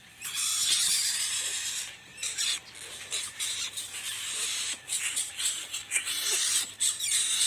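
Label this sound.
coucal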